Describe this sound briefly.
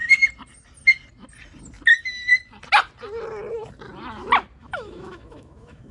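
Puppies squabbling.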